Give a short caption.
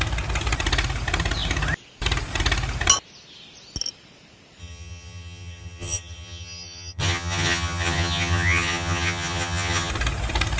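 Small electric motor of a homemade battery-powered toy tractor running, loud and fast-pulsing.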